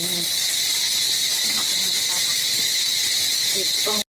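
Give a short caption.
Steady, high-pitched drone of an insect chorus.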